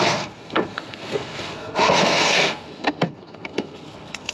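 Handling noise from fishing gear while a caught bass is unhooked in the canoe: two short scraping rushes, then several sharp clicks and knocks in the second half. A plastic tackle box is being handled.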